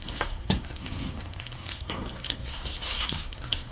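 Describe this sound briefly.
Gloved hands handling the bare engine of a motorized-bike kit on a newspaper-covered table.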